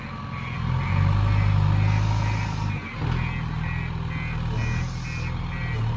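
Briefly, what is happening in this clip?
JCB 3DX backhoe loader's diesel engine running under working load, a steady deep drone.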